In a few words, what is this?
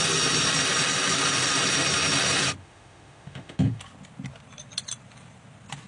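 electric motor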